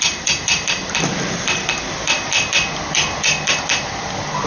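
Plastic measuring scoop of formula powder tapped over and over: a run of sharp, light clicks, about four a second and unevenly spaced, that stops about three and a half seconds in.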